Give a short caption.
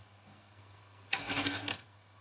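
Butterfly sewing machine running with its bobbin winder engaged, filling a bobbin with thread. There are three short runs.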